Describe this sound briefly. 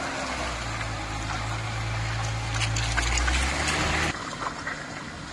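An off-road truck driving on a rough unmaintained dirt road: steady tyre and road noise with scattered knocks and clunks.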